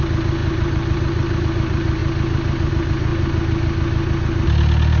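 Land Rover Discovery's engine running steadily with a constant hum, heard from inside the vehicle; about four and a half seconds in it turns louder and deeper.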